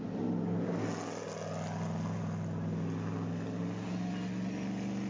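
Racing sports car engine running hard past a spectator at the circuit, its note steady and climbing slightly in pitch near the end.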